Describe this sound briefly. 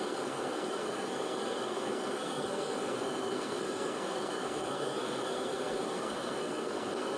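Steady jet engine and airflow noise heard inside the cabin of a Boeing 777-300 on final approach, with a faint wavering high whine.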